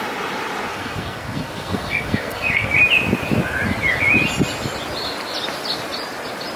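Small birds chirping in quick, short calls over a steady hum of outdoor background noise. A run of low, dull thumps sounds under the calls in the middle.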